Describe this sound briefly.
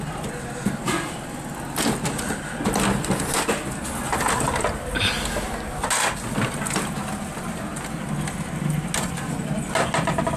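Irregular clicks, taps and light knocks, with several louder ones, as an HP LaserJet printer is handled and worked at to free a coin stuck inside it.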